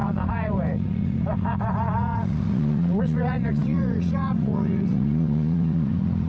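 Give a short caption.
Can-Am Maverick X3 Turbo side-by-side's turbocharged three-cylinder engine running at road speed, heard from the cab. Its pitch rises and falls with the throttle, and the sound changes abruptly several times.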